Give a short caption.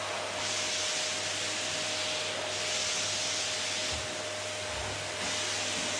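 Electrolux canister vacuum cleaner running steadily with a constant motor whine.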